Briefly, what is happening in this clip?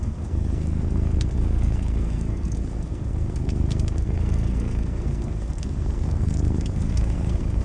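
Domestic cat purring steadily, a close low rumble, with the scattered pops and crackles of a wood fire in a fireplace.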